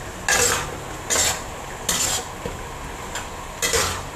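A cooking utensil stirring chicken pieces in a wok, in about four short scraping strokes roughly a second apart.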